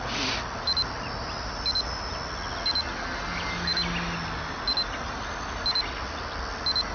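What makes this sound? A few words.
timer beeper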